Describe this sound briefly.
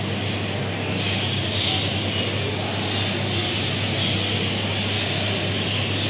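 Steady low hum under an even hiss: background room noise with no distinct events.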